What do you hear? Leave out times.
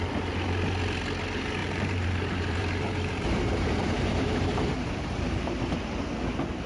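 White Pass & Yukon Route passenger train heard from on board while moving: a steady running noise of wheels on rails, with the low rumble of its green-and-yellow diesel locomotives.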